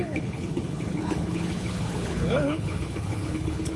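Steady low rumble of an idling engine in street noise, with voices speaking briefly over it near the start and again about two and a half seconds in.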